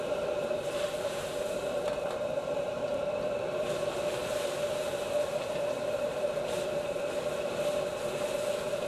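Steady roar of a commercial wok stove's high gas flame, holding one constant tone, with sauce boiling in the wok. A few light clicks come from the metal ladle and strainer against the wok as duck slices are tipped in and stirred.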